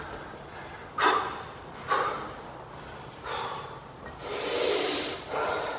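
A man taking about five sharp, forceful breaths in separate bursts while psyching up before a timed set of crunches.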